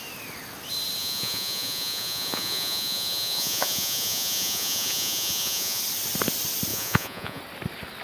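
Insects droning in hillside forest: a steady high-pitched buzz sets in about a second in, becomes a wider hiss about three and a half seconds in, and stops near the end. Faint scattered clicks run throughout.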